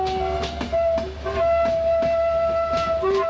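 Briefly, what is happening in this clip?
Diesel locomotive horns blown in a long rhythmic series of short blasts, switching between two or three notes like a tune.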